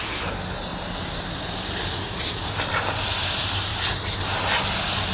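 Garden hose spray nozzle hissing steadily as water is sprayed onto and into the pleats of a pool cartridge filter, rinsing out the dirt.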